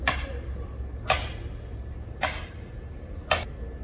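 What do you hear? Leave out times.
Sledgehammer driving a metal tent stake into the ground.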